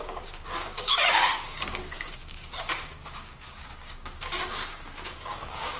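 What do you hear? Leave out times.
Hand-cranked ring roller bending a 3/16 by 1 inch flat steel bar: squeaking and creaking of the rollers and crank, with the bar grinding between the rolls, coming in uneven swells as the handle is turned.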